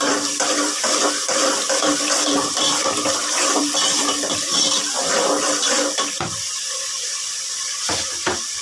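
A metal spoon stirs and scrapes watery onion-tomato masala bubbling and sizzling in an aluminium pot. The pot rings with the scraping. The stirring stops about six and a half seconds in, leaving the steady sizzle with a few knocks of the spoon against the pot.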